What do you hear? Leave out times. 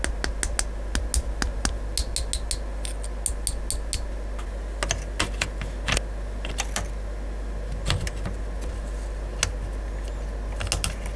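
Sharp clicks and taps of small hard plastic and carbon-fibre parts being handled.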